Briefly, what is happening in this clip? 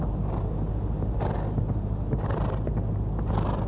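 A horse landing from a jump and cantering on a sand arena: dull hoofbeats and scuffs of sand come at irregular intervals over a steady low rumble.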